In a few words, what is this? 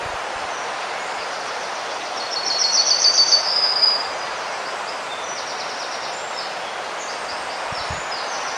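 bird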